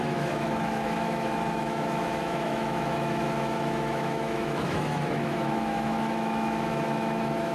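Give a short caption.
SANY SY37 truck-mounted concrete pump running.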